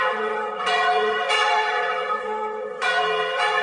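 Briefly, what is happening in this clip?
Two swinging bronze church bells, one of them cast in 1772, rung together on their original clappers.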